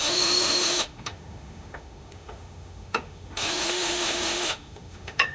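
Cordless battery grease gun running in two short bursts, each about a second long, the second a little longer, pumping grease into sawmill grease fittings. A few small clicks come between the bursts.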